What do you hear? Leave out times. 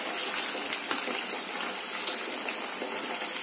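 Cubes of boiled potato dropped into hot oil in a kadai, setting off a loud, fizzing deep-fry sizzle with many small pops that slowly settles.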